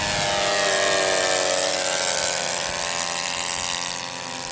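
Propeller engines of two radio-controlled model warbird planes flying past together. Their steady note swells about one and a half seconds in, then falls slowly in pitch and fades as they go by.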